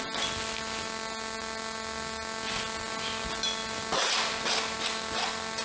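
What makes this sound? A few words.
palette knife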